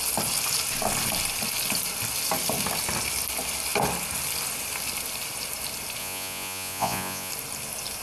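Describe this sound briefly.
Sliced onions sizzling in oil in a stainless steel pot, the hiss slowly growing quieter, with a few light knocks of a wooden spoon against the pot.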